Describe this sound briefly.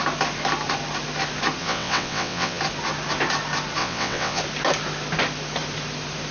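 Small screwdriver turning a screw into a 3D-printed plastic locomotive chassis.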